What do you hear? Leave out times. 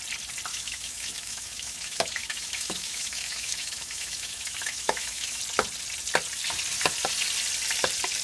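Battered oyster mushroom pieces sizzling steadily in hot oil in a frying pan over medium heat.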